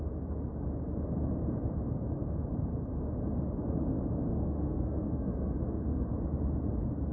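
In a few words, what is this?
volcano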